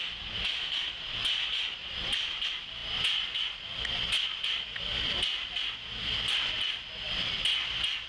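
A standing TKt48 steam tank locomotive hissing steam, with a regular sharp beat about once a second over the steady hiss.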